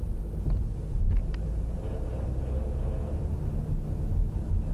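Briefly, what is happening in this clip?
Car engine and tyre rumble heard from inside the cabin while driving slowly along a town street: a low steady hum with a few short knocks from bumps in the road.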